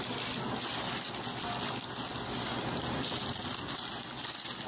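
Irregular crinkling and rustling of sandwich wrapping paper and plastic food-service gloves as a sandwich is handled, over a steady low hum.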